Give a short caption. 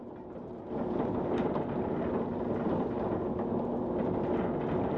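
Slipway winch hauling a boat cradle up the rails.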